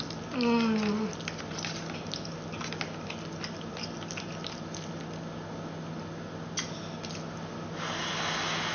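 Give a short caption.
Someone eating creamy shrimp linguine alfredo.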